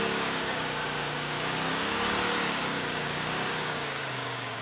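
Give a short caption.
Polaris RZR side-by-side's engine running and revving up and down as it crawls through a creek bed, its pitch rising and falling over a steady rush of noise.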